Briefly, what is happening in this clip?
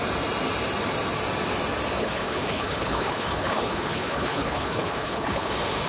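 Airbus A330-200's turbofan engines running at idle as the airliner taxis slowly onto its stand: a steady jet whine over a rumble.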